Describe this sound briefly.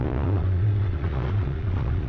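160 cc motorcycle engine accelerating hard through the gears.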